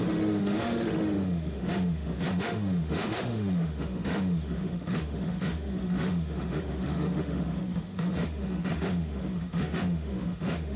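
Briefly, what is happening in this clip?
Toyota 5K four-cylinder engine of a longtail racing boat being revved hard in repeated blips, its pitch swinging up and down, with many sharp cracks through the running.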